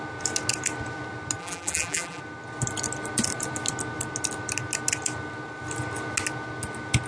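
Typing on a computer keyboard: irregular bursts of sharp keystroke clicks with short pauses between words.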